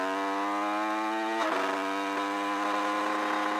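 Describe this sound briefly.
Dirt bike engine running under way.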